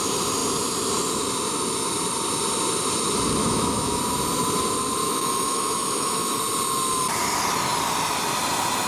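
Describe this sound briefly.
Homemade turbojet engine running steadily: a loud rush of jet noise with high turbine whines over it, as its fuel is switched from propane to kerosene.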